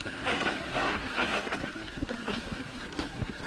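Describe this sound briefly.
Trek Marlin 7 mountain bike rolling down a rocky dirt trail: tyres crunching on dirt and the bike rattling over bumps, with a steady rumble of wind and ground noise.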